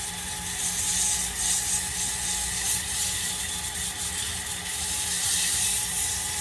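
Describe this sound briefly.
Microlux power sander running steadily, its sandpaper hissing against the walnut planking of a model ship hull over a steady motor hum.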